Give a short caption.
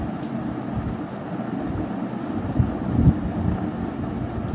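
Pen writing on paper: irregular soft taps and rubs as the pen moves and the hand shifts on the sheet, over a steady background hiss.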